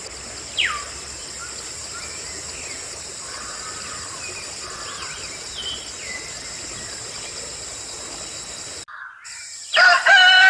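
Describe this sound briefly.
Farm animal calls.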